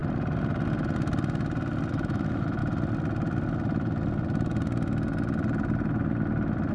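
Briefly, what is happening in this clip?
Diesel engines of two-wheel walking tractors (hand tractors) running steadily as they pull loaded trailers through a flooded, muddy paddy.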